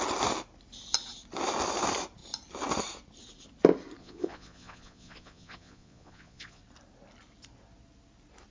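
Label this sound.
noodle slurping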